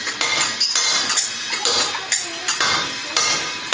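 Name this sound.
hammer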